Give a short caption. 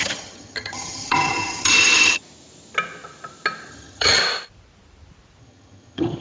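Induction motor being reassembled after a bearing replacement.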